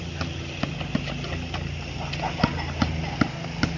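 A basketball bounced on an asphalt driveway during dribbling, about eight sharp bounces at an uneven pace. A steady low hum runs underneath.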